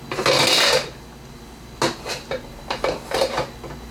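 Hard plastic toy pieces clattering and knocking on a plastic high-chair tray: a rattling clatter about half a second in, a sharp knock about two seconds in, then several lighter taps.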